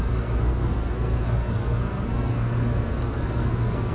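Large Engineered Air make-up air unit running, its condenser fans giving an even rushing noise over a steady low hum. The fans are running as they should.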